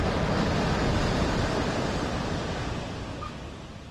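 Steady rushing noise that fades out over the last two seconds.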